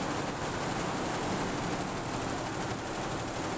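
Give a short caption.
Multi-head industrial embroidery machine running, its many needle heads stitching in a fast, even mechanical rattle with a steady high whine above it.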